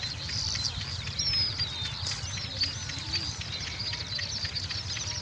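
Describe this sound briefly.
Small birds chirping and twittering continually in high, quick calls over a low steady rumble.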